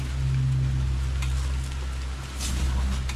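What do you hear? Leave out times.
Steady rain hissing over a low, even engine hum, while sacks of chicken manure are dragged and set down on a metal cart bed.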